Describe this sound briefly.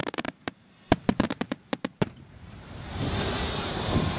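Firework crackle.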